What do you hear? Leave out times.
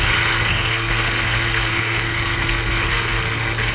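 Sport motorcycle engine running at a steady cruise, with wind rushing over the microphone.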